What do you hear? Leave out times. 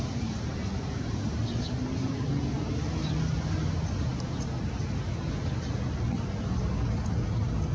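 Steady low rumble of vehicle engines.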